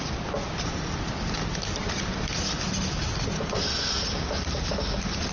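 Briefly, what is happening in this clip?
Paper strip being folded back and forth along its crease lines, each fold pre-creased in both directions: faint, irregular crinkles and crackles.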